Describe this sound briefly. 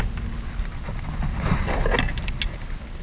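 Steady low wind rumble on the microphone, with scattered knocks and clicks from gear being handled against a plastic kayak's hull.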